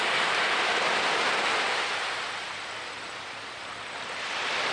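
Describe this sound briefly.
Small waves breaking and washing up on a sandy beach.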